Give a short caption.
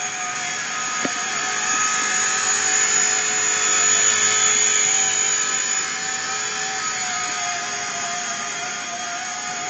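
Blade mSR micro RC helicopter in flight, its main rotor spinning trimmed carbon-fibre blades: a steady electric whine and rotor whir whose pitch wavers gently as the throttle is worked.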